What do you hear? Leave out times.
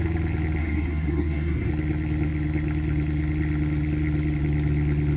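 2007 Mercedes-Benz E63 AMG's 6.2-litre V8 with resonators and secondary catalytic converters deleted, cold-started.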